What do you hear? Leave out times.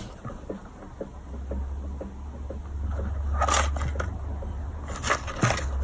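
Candy packets and small cardboard boxes being handled inside a cardboard shipping box: scattered light taps and clicks.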